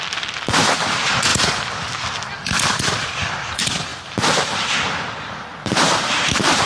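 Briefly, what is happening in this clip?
Fireworks display heard close to the launch site: mortar lifts and shell bursts bang in rapid, irregular clusters, with the hiss of rising shells between them.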